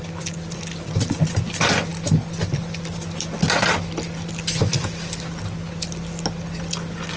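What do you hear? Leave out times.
Close-up eating sounds: quiet chewing with scattered small clicks and taps as food is handled on a plate.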